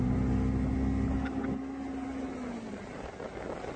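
Motorboat engine running steadily while towing a tube, a low even hum that drops away between about a second and a half and three seconds in. After that, wind and water rush on.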